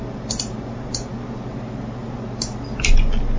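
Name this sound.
computer mouse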